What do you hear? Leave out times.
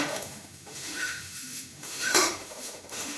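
A spatula stirring and tossing puffed rice around a small nonstick kadai, scraping and knocking against the pan, as the rice is dry-roasted in a little oil until crisp.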